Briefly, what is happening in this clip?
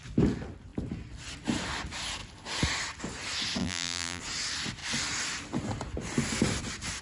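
Damp microfiber cloth rubbed briskly back and forth over a quartz worktop: a long run of quick, scratchy wiping strokes with a few brief pauses.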